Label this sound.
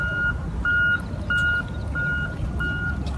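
reversing alarm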